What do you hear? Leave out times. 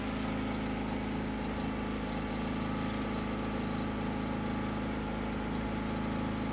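Small gasoline engine of a Waterous skid-mounted fire pump running just after starting.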